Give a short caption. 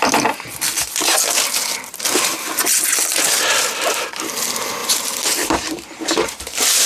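Plastic shrink wrap being torn and peeled off a paperback manual, crinkling and crackling irregularly, with two sharp crackles late on.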